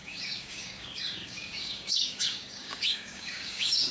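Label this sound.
bird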